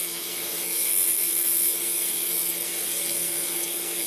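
Steady outdoor background hiss with a faint low hum, and a high-pitched buzzing trill for about a second, starting about a second in.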